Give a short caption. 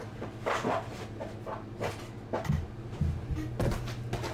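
A Panini Select basketball card box being opened and its foil packs handled: scattered taps and knocks.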